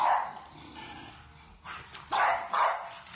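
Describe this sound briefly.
English bulldog puppies barking while play-fighting: four short barks.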